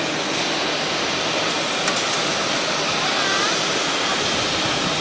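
Jet engines of an Airbus A320-family airliner running at taxi power as it rolls along the taxiway: a steady, even rushing noise.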